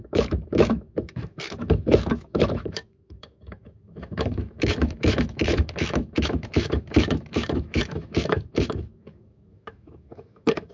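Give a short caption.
Hand ratchet clicking in fast runs, tightening the hose clamp on the intake air boot over the throttle body.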